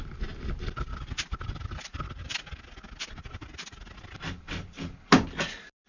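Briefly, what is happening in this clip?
Thin embossed aluminium sheet being handled. Scattered knocks and taps come first.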